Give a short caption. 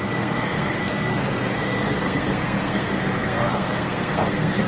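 Steady mechanical drone of workshop machinery with a constant hiss, low hum and a thin steady high whine, with indistinct voices murmuring faintly in the background.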